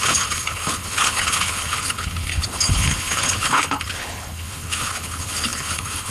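Goods being handled and shifted while rummaging through a dumpster: scattered clicks, knocks and rattles, with a short low rumble of wind on the microphone about two and a half seconds in.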